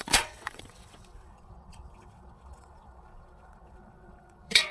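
Stovetop camping kettle just off the boil being handled: a sharp clunk about a third of a second in, then faint sounds of hot water being poured into a mug, and another short sharp sound near the end.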